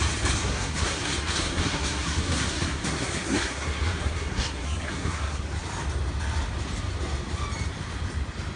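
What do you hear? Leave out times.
Freight train cars rolling past: boxcars, tank cars and covered hoppers. A steady low rumble with irregular clicks of the wheels over the rail joints.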